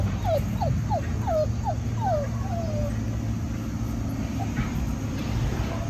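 A run of about eight short animal calls, each note falling in pitch, about three a second, stopping about two and a half seconds in, over a steady low hum.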